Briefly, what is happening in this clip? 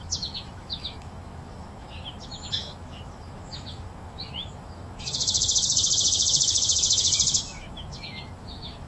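Small songbirds at a winter feeder.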